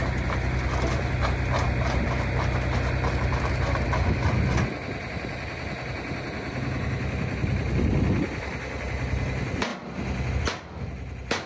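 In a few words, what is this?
hammer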